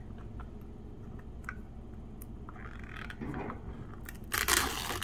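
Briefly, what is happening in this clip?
A miniature toy rattling briefly inside a small plastic Mini Brands capsule as it is shaken.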